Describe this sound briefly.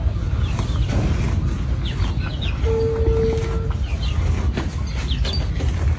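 Farmyard ambience: birds chirping and calling over a low rumble.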